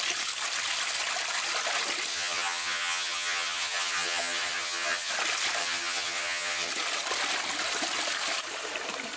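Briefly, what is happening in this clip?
Hands washing raw beef intestines in a tub of water: scattered sloshing and splashing.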